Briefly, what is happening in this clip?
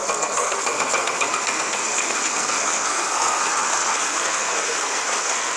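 Gauge 1 live-steam model trains running past on the track: the wheels click rapidly over the rail joints under a steady high hiss.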